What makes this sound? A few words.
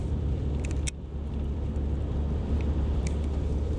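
car interior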